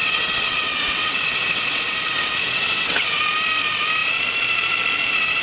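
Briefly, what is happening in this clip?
A motor running with a steady high whine that wavers slightly in pitch.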